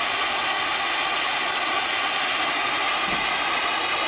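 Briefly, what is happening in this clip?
Weco Color Stars firework fountain burning with a steady hiss as it sprays a column of gold sparks.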